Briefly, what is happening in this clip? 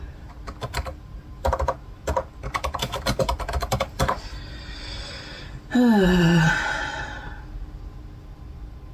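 Typing on a computer keyboard.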